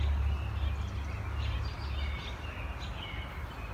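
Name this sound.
bird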